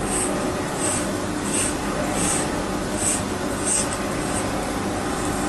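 Thin blade scoring a ball of kinetic sand: soft, crisp scratchy strokes about one and a half a second, six in all, stopping about two-thirds of the way in.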